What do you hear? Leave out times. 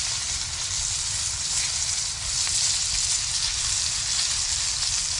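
Porterhouse steak sizzling hard in butter in a hot skillet, seared hot and fast.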